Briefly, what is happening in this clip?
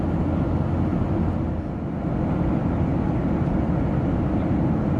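Steady cabin roar of a Boeing 737-800 in flight: the CFM56 jet engines and rushing air.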